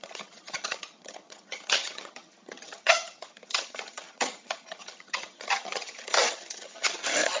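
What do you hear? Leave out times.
Latex modelling balloons squeaking and rubbing against each other and the hands as they are twisted and squeezed into shape, in quick irregular strokes.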